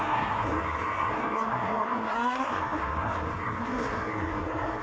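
Two drift cars sliding sideways in tandem: their engines rev hard, pitch wandering up and down as the throttle is worked, over the continuous squeal of tyres skidding on the pavement.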